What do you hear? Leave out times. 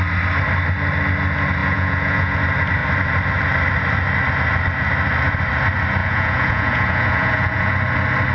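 Honda Gold Wing GL1800's flat-six engine running steadily at cruising speed, under constant wind rush and tyre hiss on a wet road.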